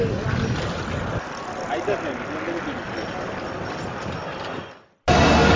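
A group of bicycles rolling along a road with faint voices of the riders. It fades out about four and a half seconds in, then cuts to a louder, steady mechanical drone of power-station turbine-hall machinery.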